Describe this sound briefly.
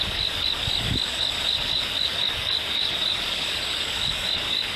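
Insects singing: a steady high-pitched pulsing trill.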